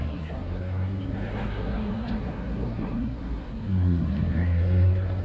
soundmap nrw: social ambiences/ listen to the people - in & outdoor nearfield recordings